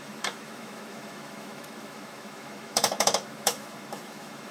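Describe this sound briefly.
Curry simmering in a pan on a gas hob, a steady hiss, with scattered sharp clicks and taps of a wooden spoon against the pan as it is stirred.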